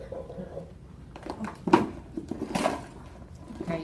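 Handling of bedside supplies on an overbed table: a plastic wash basin set down, with a couple of sharp knocks and light rustling, the loudest knock about two seconds in.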